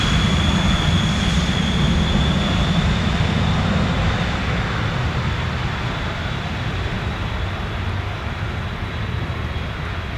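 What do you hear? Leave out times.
Cessna Citation XLS+ business jet's twin Pratt & Whitney PW545C turbofans spooling up to takeoff power.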